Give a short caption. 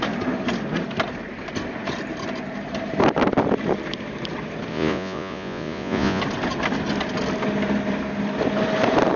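Off-road 4x4's engine running at low speed, heard from inside the cabin, with the body rattling and knocking over a rough dirt track.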